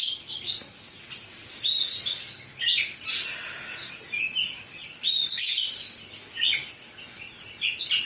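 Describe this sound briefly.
Caged Oriental magpie-robin (kacer) singing in full, loud voice: rapid runs of sharp chirps and whistled notes in bursts, with brief pauses between phrases.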